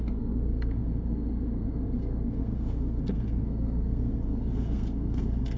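Steady low rumble inside a parked car, with scattered small clicks of sipping from a foil drink pouch and chewing.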